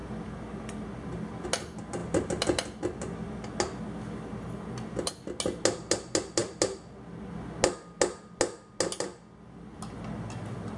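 A plastic measuring scoop tapped and knocked against the steel bowl and beater of a KitchenAid stand mixer to shake off sour cream, making sharp clicks. The clicks are scattered at first, then come in a quick run of six or seven about halfway through and another few near the end.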